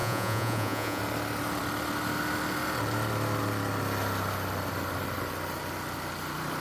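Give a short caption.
Ducati Monster's V-twin engine running while riding at road speed, heard from the helmet with wind noise.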